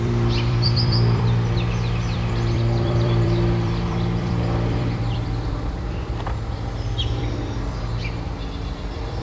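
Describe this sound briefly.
Small birds giving short, high chirps now and then, over a steady low hum.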